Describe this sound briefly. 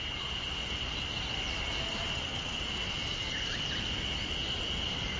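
Forest insect chorus: a steady high-pitched drone.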